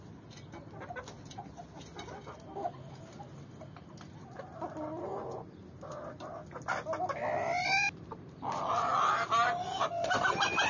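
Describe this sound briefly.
A flock of chickens clucking, with short scattered calls.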